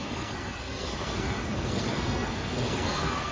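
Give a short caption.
Passenger coaches of a high-speed express train rushing past, wheels clattering rhythmically over the rails.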